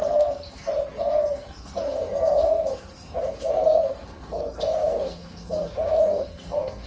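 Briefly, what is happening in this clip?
Caged spotted doves cooing over and over in low, rhythmic phrases of short coos.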